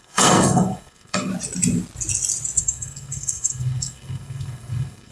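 A stainless-steel mesh strainer knocks sharply against a plastic bowl about half a second in, followed by a few lighter knocks and rattles as it is lifted off the bowl of strained oil.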